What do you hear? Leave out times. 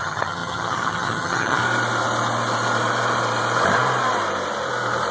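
1983 VW Rabbit GTI's 1.8-litre inline-four idling just after a cold start.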